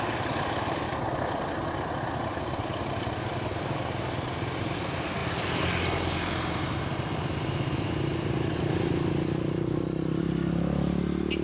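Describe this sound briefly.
An engine running over a steady rumble, its pitch rising and falling again and again.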